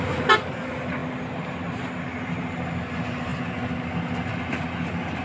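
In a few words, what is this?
excavator engine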